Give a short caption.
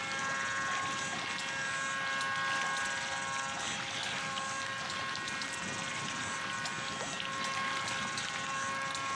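Wind and water ambience beside a choppy bay, with a steady hum of several held tones underneath, like a distant engine.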